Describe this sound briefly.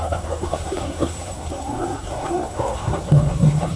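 Farmyard fowl clucking and chirping in short, scattered calls.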